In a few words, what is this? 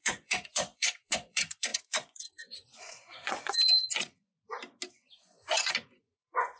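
hammer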